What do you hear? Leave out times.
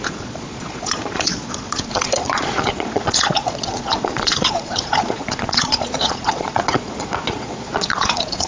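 Close-miked mouth sounds of a person eating cotton candy: dense, irregular wet clicks and lip smacks as the floss is chewed and dissolves in the mouth.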